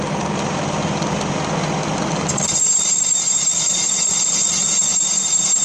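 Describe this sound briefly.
Horizontal boring machine running, its boring bar turning in the rear main seal bore of a cast-iron Ford 302 block to open it up for a one-piece seal.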